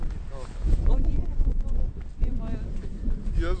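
Wind buffeting the camera microphone: a loud, constant low rumble, with faint voices under it.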